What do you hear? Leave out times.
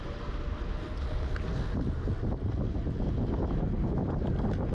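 Wind rushing over the microphone while cycling, over a low tyre rumble with scattered clicks and rattles from the bike.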